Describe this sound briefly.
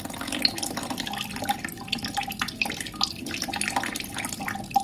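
Water running and trickling steadily, with many small drips.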